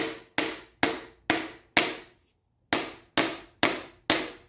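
Hammer knocking on a wooden block set on a piston crown, tapping the piston and connecting rod down the cylinder bore of a 1939 supercharged Graham engine toward the crankshaft. The strikes come about two a second, five, then a pause of about a second, then five more, each a sharp knock with a short ring.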